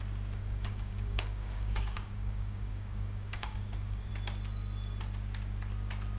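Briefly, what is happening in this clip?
Typing on a computer keyboard: irregular, separate keystrokes as a line of code is entered, over a steady low electrical hum.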